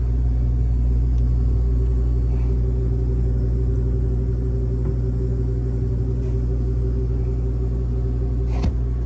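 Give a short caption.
Steady low hum of a True commercial refrigerator's running machinery.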